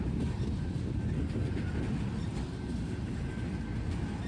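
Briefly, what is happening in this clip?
BNSF intermodal freight train rolling past: a steady, loud rumble of steel wheels on the rails, with a faint high thin tone that comes and goes.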